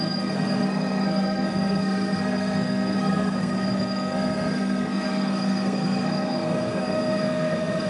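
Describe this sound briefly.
Small aircraft's engine running steadily, heard from inside the cabin as a loud continuous drone with a strong steady hum.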